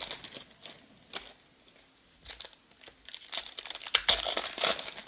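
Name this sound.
card pack wrapper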